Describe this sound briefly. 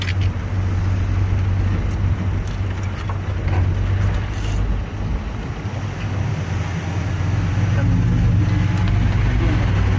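Steady low rumble of outdoor background noise, with faint voices now and then.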